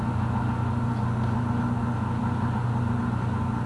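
Polaris Axys 850 two-stroke twin snowmobile engine with a Bikeman Powder Lite muffler idling steadily on an engine dyno after a wide-open-throttle pull.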